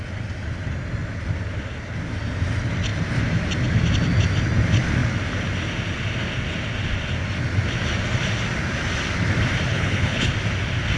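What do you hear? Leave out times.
Wind buffeting the microphone, with road noise, while riding a Volta BCN Sport electric motorcycle.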